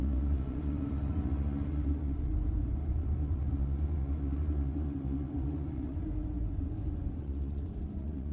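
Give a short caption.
Scania OmniCity bus heard from inside the saloon, its diesel engine running with a steady low rumble.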